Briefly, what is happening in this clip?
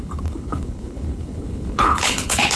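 A person biting and chewing a block of dry chalk.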